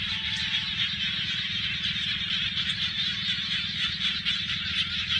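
Dense chorus of many frogs calling at once, a steady, high, rapidly pulsing din, over a low rumble of wind on the microphone.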